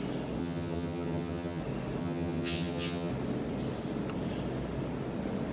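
Steady hum and high hiss of ventilation fans, with two sharp clicks about two and a half seconds in.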